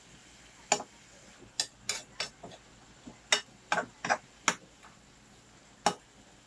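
A kitchen utensil knocking against cookware: about ten sharp, irregular clicks and knocks.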